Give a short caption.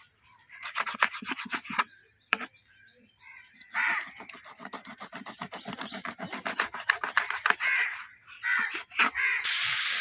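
A knife scraping and cutting fish on a board in quick rough strokes, after a low rumble with birds chirping faintly.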